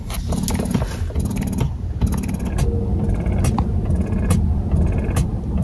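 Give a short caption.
Electric breast pump running.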